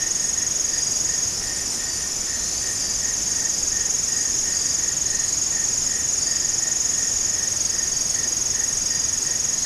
Forest Morning #2
Stereo field recording taken at 6:15AM deep in the woods of rural North Carolina on the eastern seaboard of the United States. Largely free of human sounds.